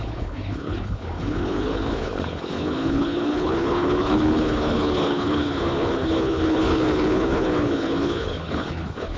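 Dirt bike engine revving hard under load as the bike climbs a steep slope. The pitch rises about one and a half seconds in, is held high and wavers with the throttle, then drops away near the end.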